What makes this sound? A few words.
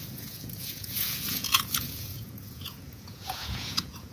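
rustling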